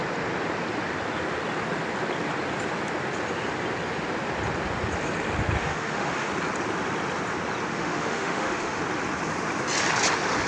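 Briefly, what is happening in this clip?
Steady rush of a shallow river flowing over rocks.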